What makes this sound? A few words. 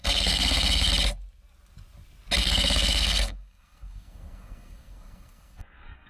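airsoft gun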